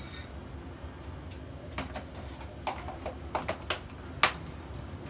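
A metal spoon clinking and tapping against a stainless-steel pot while cocoa powder is spooned in. About ten short, light clicks come scattered from about two seconds in, the two loudest near the end.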